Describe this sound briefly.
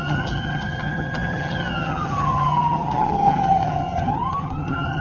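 Ambulance siren in a slow wail: in each cycle the pitch climbs quickly, holds briefly.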